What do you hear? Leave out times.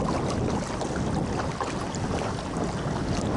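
Small waves lapping and splashing against shoreline rocks, with wind buffeting the microphone.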